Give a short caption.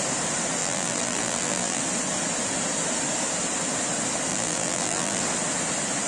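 Creek rapids: white water pouring steadily over a fallen log and rocks, an unbroken rush of water noise.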